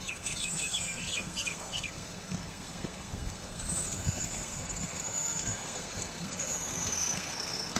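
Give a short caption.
Bicycle riding noise: wind rumbling on the bike-mounted microphone and tyres rolling on a concrete path. A high-pitched squeal comes in short bits.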